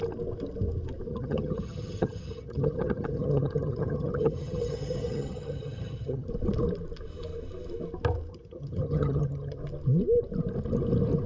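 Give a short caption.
Underwater sound at a dive.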